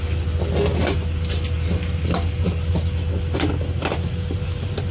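Irregular sharp clicks and knocks, about seven of them, from a plastic jar being handled against a wall, over a steady low hum.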